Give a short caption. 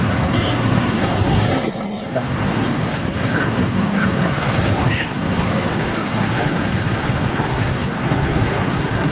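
Road traffic in heavy rain: a steady hiss of rain and tyres on wet asphalt.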